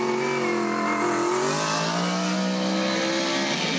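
Race car engines running hard on a dirt speedway, the engine note climbing as the cars accelerate, dipping briefly near the end and climbing again.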